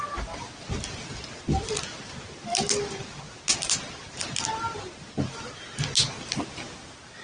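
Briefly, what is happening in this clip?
Sharp, crisp clicks and snaps at irregular intervals.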